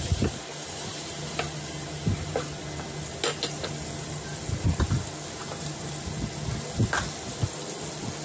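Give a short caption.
Chicken pieces sizzling in oil in a nonstick frying pan, a steady frying hiss, with the nylon spatula scraping and knocking against the pan at irregular intervals as the meat is stirred.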